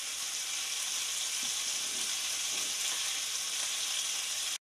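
Cubes of beef chuck sizzling in hot oil in a pan over medium-high heat, browning. A steady hiss that cuts off suddenly near the end.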